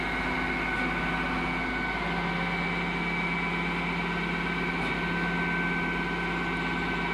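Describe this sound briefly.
KATO truck crane's engine running steadily as its boom is lowered, with a steady high whine over the engine sound.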